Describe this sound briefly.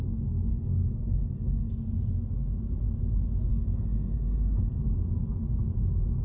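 Car engine and road noise heard from inside the moving car.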